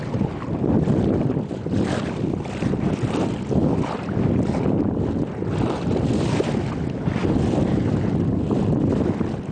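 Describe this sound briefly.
Wind buffeting the microphone over the rush of water along a small sailboat's hull as it sails through choppy water, with repeated splashes of waves against the hull.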